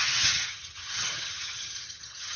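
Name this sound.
toy roller coaster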